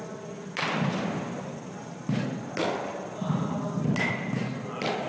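A baseball bat strikes a pitched ball about three and a half seconds in, a sharp crack with a short ringing ping. Several other sharp knocks and thuds of balls being hit and landing come before and after it.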